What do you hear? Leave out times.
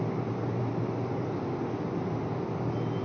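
Steady low background hum with no distinct events, room noise during a silent pause.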